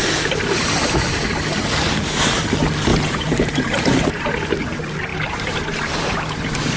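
Wind on the microphone and open water around a kayak under way, with the steady low hum of its electric trolling motor. A few short knocks of the rod and reel being handled.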